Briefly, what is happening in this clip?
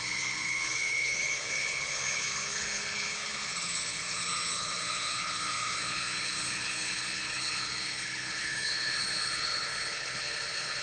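Porsche 911 GT3 Cup race car's flat-six engine at speed, heard from inside the cockpit.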